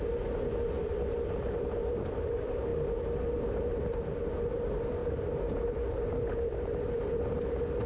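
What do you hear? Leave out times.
Steady wind rush and road rumble on a road bike's handlebar-mounted camera while riding fast in a bunch of cyclists, with a constant mid-pitched hum throughout. It is loud and unbroken.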